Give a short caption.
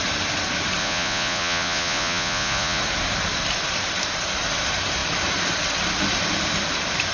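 Steady rain falling during a thunderstorm, an even hiss that holds at one level throughout.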